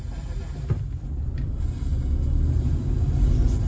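A car driving, with a steady low rumble of engine and road noise and a faint click about a second in.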